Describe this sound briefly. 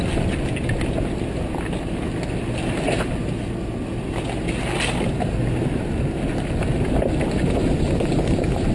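GMC Yukon driving slowly over a rough, wet dirt trail.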